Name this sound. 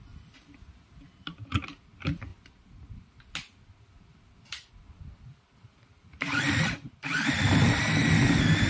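food chopper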